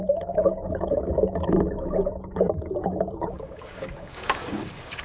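Canoe paddle water heard with the microphone underwater: muffled bubbling and gurgling with many small pops and knocks as the paddle strokes through. About three and a half seconds in, the sound turns clearer and brighter as the microphone nears the surface, with one sharp splash-click shortly after.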